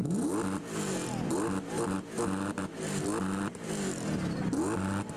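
BMW E34 sedan's engine and exhaust revved hard over and over while the car stands still, the pitch climbing and dropping back about twice a second.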